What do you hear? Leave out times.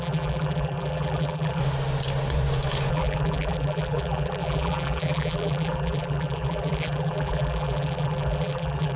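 A KitKat bar's wrapper and inner foil being torn open and crinkled by hand: scattered crackles.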